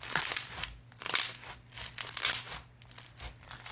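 Sticky slime being stretched and pressed by hand, crackling and popping in three loud bursts about a second apart, then quieter crackles.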